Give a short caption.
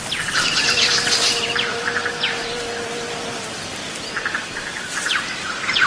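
Bird chirps and trills in the bush, over intermittent rustling and scuffling in dry leaf litter as two jacky dragons fight.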